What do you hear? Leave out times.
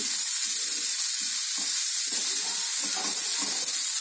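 Strips of bottle gourd peel and bitter gourd sizzling as they fry in oil in a pan, with a steady hiss.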